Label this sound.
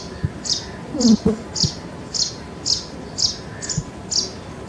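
sparrow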